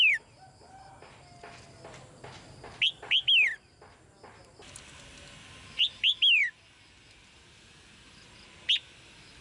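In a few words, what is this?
bulbul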